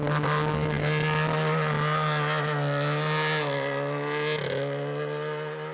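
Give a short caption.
Old Lada sedan's engine revved hard as the car spins its wheels and slides on snow. It starts with a few quick throttle blips.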